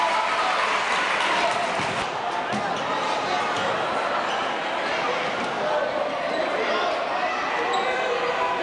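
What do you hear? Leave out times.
Live sound of a basketball game in a gym: a crowd talking and calling out the whole way through, with a basketball bouncing on the wooden court floor.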